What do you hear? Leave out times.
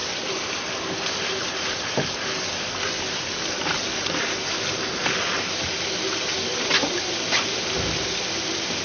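Water running steadily in a steady hiss.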